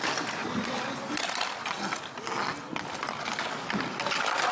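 Irregular sharp clacks of inline hockey sticks hitting the puck and the asphalt rink surface, with a quick cluster of clacks near the end.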